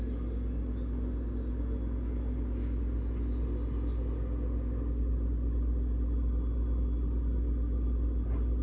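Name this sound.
rumble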